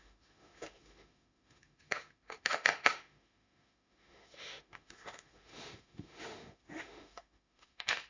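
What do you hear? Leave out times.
Shop rag rubbing over a plastic tail light housing to wipe grime off it, in uneven scrubbing strokes, with a few sharp clicks and knocks as the housing is handled.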